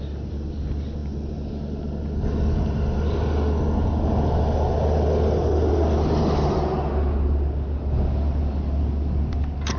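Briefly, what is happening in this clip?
A small electric motor on a fishing boat hums steadily.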